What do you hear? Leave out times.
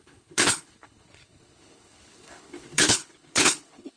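Pneumatic brad nailer firing nails into the joints of a wooden wine rack.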